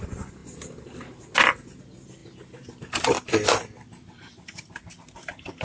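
Handling noise of a laptop motherboard being lifted out of its plastic chassis: one sharp click about one and a half seconds in, then a few clattering knocks around three seconds in, with small ticks between.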